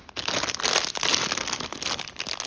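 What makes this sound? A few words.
plastic bag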